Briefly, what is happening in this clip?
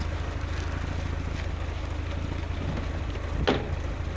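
Škoda Felicia 1.3 MPi's four-cylinder engine heard at the tailpipe, idling steadily.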